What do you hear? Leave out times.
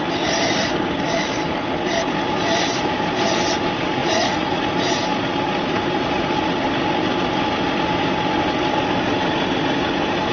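Wood lathe running steadily while a hand gouge cuts a small spinning wooden piece.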